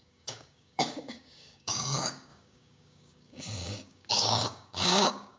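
A woman coughing and clearing her throat in about six short, harsh bursts, the loudest near the middle and towards the end.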